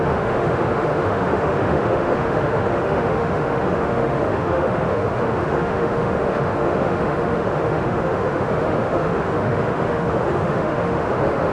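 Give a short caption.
Waterfall cascading over rocks into a pool.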